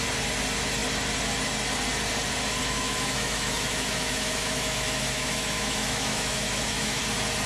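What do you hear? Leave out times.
Large band sawmill running and cutting through a big teak log.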